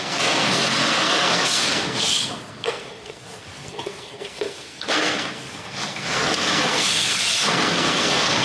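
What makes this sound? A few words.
power tool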